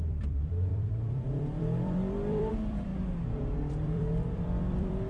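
2019 Mazda MX-5 Miata Club's 2.0-litre inline-four accelerating from a standstill, heard from the open cockpit. The revs climb, fall with an upshift about two and a half seconds in, then climb again.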